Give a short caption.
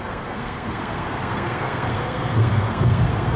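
Steady road-traffic and city background noise.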